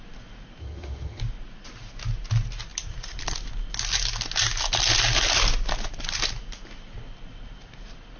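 Foil wrapper of a hockey card pack being torn open and crinkled: a burst of tearing and crinkling lasting about three seconds in the middle, with a few faint clicks of cards being handled before it.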